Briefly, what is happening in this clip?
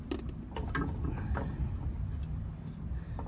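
A jack being worked to raise a lower suspension arm.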